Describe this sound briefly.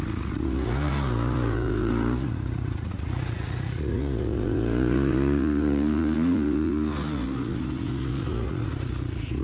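A 450 motocross bike's single-cylinder four-stroke engine under hard riding on a dirt track. It revs up and drops back over and over as the throttle opens and closes.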